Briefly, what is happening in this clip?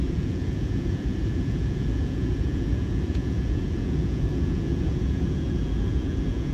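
Steady cabin noise inside an Airbus A320-214 in flight, from its CFM56-5B engines and the airflow over the fuselage: a deep, even rumble with a faint steady high whine above it.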